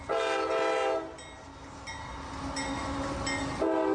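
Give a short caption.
CSX diesel freight locomotive's air horn sounding a series of short and long blasts as the train approaches.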